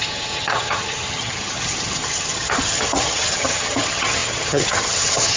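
Sliced potato, carrot and ginger shreds sizzling in hot oil in a nonstick wok, stirred with a wooden spatula that knocks and scrapes against the pan in short irregular clicks over a steady hiss.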